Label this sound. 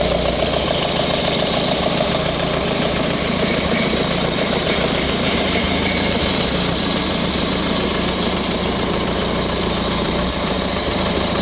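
car engine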